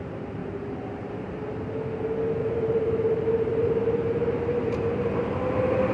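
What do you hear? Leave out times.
PKP EP09 electric locomotive hauling a passenger train as it approaches and draws close. A rumbling run with a whine that slowly rises in pitch, growing louder.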